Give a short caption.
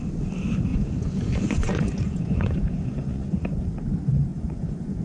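Wind buffeting the microphone as a steady low rumble, with scattered small clicks and rustles of fishing tackle being handled.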